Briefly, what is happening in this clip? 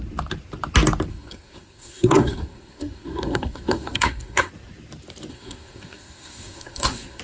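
Irregular small metal clicks, taps and scrapes of watch-repair tools and watch parts being handled on a bench.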